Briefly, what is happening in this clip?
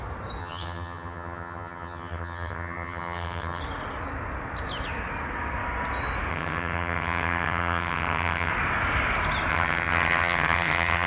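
Airbus A330-300 with Rolls-Royce Trent 700 engines on final approach.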